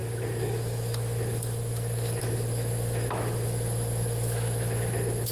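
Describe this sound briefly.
A handful of short sharp clicks and taps, about five, as small metal battery contacts and a plastic soldering-iron housing are handled, over a steady low electrical hum.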